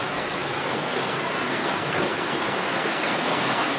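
Hailstorm: hail and heavy rain falling, a dense steady hiss full of sharp ticks of hailstones striking.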